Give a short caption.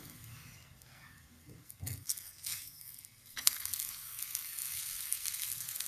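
Oil sizzling under an onion paratha on a hot tawa.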